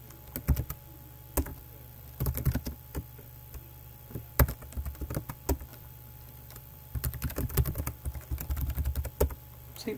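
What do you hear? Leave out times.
Typing on a computer keyboard: quick runs of keystrokes in short bursts with pauses between, over a steady low hum.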